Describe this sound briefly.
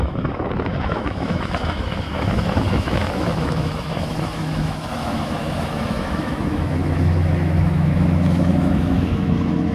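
Hurricane 187 deck boat's engine running at speed as the boat passes close by.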